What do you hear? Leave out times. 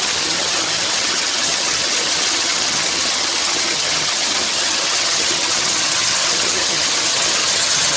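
A small waterfall splashing down stepped rock ledges into a rocky stream, making a steady, even rush of falling water.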